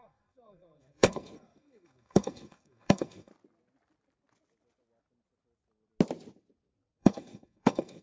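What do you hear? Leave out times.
Seven single shots from an AK-pattern rifle, fired one at a time at uneven intervals.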